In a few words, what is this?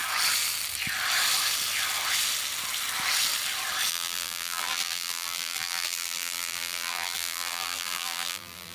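frying oil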